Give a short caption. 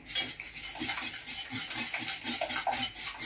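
Hand whisk beating eggs and sugar in a glass bowl: rapid clicking strokes of the whisk against the glass.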